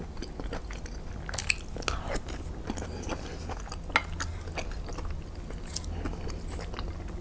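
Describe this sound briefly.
Close-miked chewing and biting of eggplant mnazzala (fried eggplant and potato stewed with beef) and rice, with wet mouth sounds and irregular sharp clicks.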